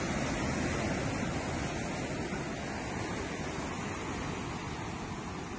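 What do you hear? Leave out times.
Ocean surf washing steadily against the shore, with wind rumbling on the microphone.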